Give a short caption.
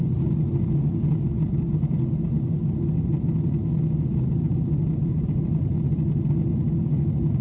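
Steady low rumble and rush of engine and airflow noise inside the cabin of a Boeing 747-8i with its four GEnx-2B engines running, holding even in pitch and level.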